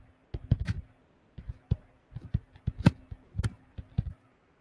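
Stylus tapping and clicking against a tablet or touchscreen while handwriting, a run of irregular light taps, with a faint steady electrical hum underneath.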